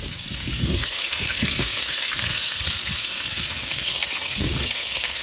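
Chicken wings deep-frying in hot oil in a large steel pot, a steady sizzle that grows louder about half a second in and then holds.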